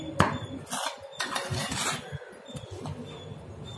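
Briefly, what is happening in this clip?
A spoon scraping and knocking against the sides of a bowl as it stirs a thick, damp mixture of biscuit powder, sugar, flour and milk, in irregular strokes with a few sharper clinks.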